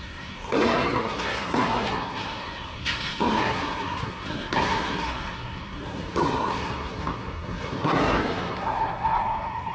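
Tennis rally: the ball struck by rackets and bouncing on the clay, a sharp pop about every one to two seconds, six or so in all, each echoing under the covered court's roof.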